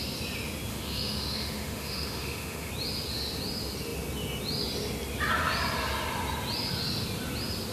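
Wild turkey gobbler gobbling once, a faint rapid rattling call about two-thirds of the way in, over a small bird's high chirps repeating steadily.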